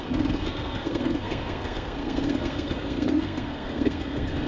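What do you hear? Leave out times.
Gas Gas EC 250 two-stroke enduro bike engine running hard off-road, its revs rising and falling constantly as the throttle is worked over rough ground.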